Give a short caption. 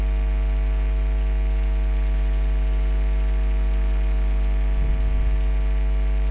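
Steady electrical mains hum with a thin high whine, running unchanged throughout.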